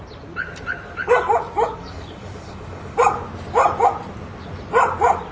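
A dog barking repeatedly: short barks, mostly in quick pairs, about once every second or so.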